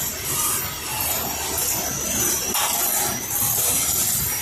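Coal train's loaded hopper cars rolling slowly past, a steady low rumble and scrape of steel wheels on rail, with one sharp metallic clank a little under three seconds in.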